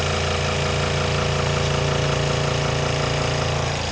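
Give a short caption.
Motor of a compact portable twin-tub washing machine spinning up in its spin-dry basket.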